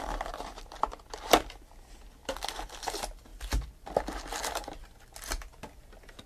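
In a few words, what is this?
packaging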